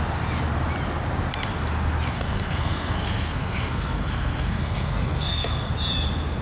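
A bird calls near the end in about three quick groups of high chirps, over a steady low outdoor rumble. Earlier there are a few light clicks of a small nut and washer being handled at the battery terminal.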